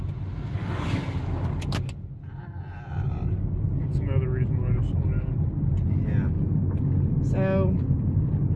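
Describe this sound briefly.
Steady low road and engine rumble inside a car on a mountain highway, with an oncoming oversized semi truck passing close by.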